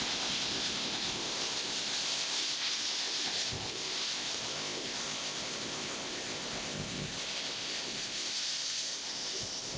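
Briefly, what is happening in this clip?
Ocean surf breaking and churning among coastal rocks, a steady loud rushing hiss with an uneven low rumble beneath it.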